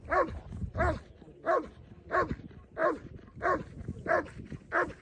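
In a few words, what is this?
dog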